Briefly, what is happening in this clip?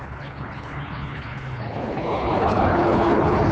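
A motor vehicle on the road drawing near and passing.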